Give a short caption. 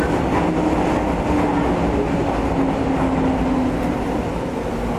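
Running sound inside a JR East 205-series electric train's motor car, heard in a tunnel.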